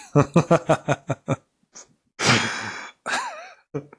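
A man laughing in a quick run of short voiced bursts, then a long breathy exhale like a sigh, and a short wavering hum near the end.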